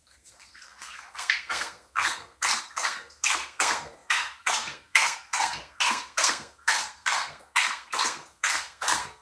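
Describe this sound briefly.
Yellow Labrador retriever lapping water from a stainless steel bowl.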